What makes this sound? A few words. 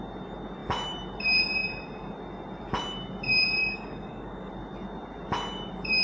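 camera flash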